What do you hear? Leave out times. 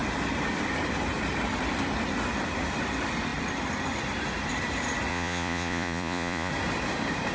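Freight cars of a mixed freight train rolling steadily past: the continuous rumble and rattle of steel wheels on the rails.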